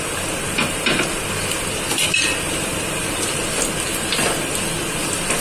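Sliced onions sizzling faintly in hot oil in a non-stick kadai while they are stirred with a spatula. There are a few sharp clicks and knocks of utensils against the pan, two pairs in the first couple of seconds with the loudest about two and a half seconds in.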